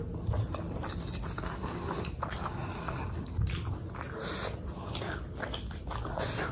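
Close-miked chewing of a mouthful of mutton curry and rice, with many short wet clicks and crackles as the fingers pick through the rice and curry. A dull thump about halfway through is the loudest sound.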